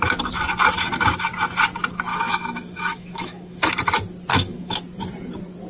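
Pipe cleaner scrubbing dust out of the metal shuttle area of a Kenmore sewing machine. Faint, irregular scratching through the first half, then scattered light clicks and taps.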